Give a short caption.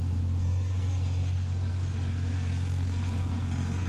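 BMP-1 infantry fighting vehicle's UTD-20 V6 diesel engine running steadily with a deep, even note while the vehicle is under way on its tracks.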